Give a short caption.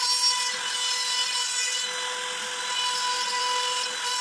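CNC router's compact trim-router spindle cutting a lattice pattern through 9 mm plywood: a steady high whine with overtones over the hiss of the bit cutting the wood.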